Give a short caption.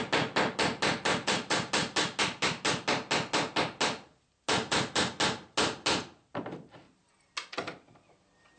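Hammer riveting copper boat nails through the lap of clinker planks, with a dolly held against each nail head.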